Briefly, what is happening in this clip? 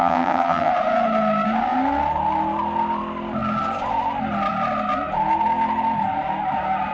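Ford Mustang GT's V8 engine revving up and down over and over while the rear tyres squeal without letup as the car slides in a drift, heard from inside the cabin.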